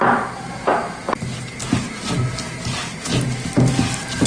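A hand mixing a semolina, oil, powdered sugar and egg white mixture in a glass bowl. It makes irregular soft squishing and grainy rustling, with light clicks of fingers against the glass.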